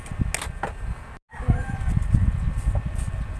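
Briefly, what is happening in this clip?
Pieces of corrugated cardboard shuffled and pressed flat on a desk: soft knocks and rustling, with a few sharp clicks.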